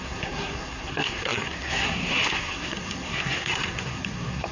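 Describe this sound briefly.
A small hooked fish being reeled in beside a kayak.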